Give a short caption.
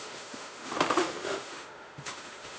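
Cardboard shipping box being opened and handled: flaps rustling and scraping, with irregular knocks and taps of cardboard on a wooden tabletop.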